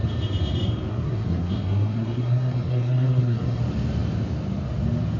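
Steady low rumble of outdoor background noise, with no speech.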